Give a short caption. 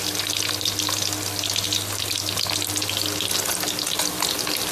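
Whole small stream fish deep-frying in hot oil, a dense sizzle with many sharp crackles and pops of spattering oil.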